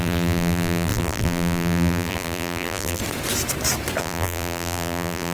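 Cats lapping water from a plastic bowl: small wet clicks at an uneven pace, with a few sharper clicks about a second in.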